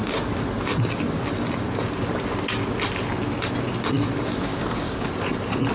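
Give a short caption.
Close-miked chewing and mouth sounds of a man eating rice, sambal eggs and okra with egg by hand: soft, wet chewing with scattered lip smacks and clicks.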